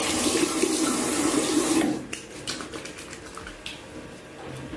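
Tap water runs steadily for about two seconds, then cuts off. Quieter splashes and wet rubbing follow as the face is washed.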